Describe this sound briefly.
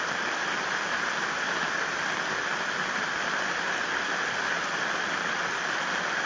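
Steady rushing water, unbroken and even throughout.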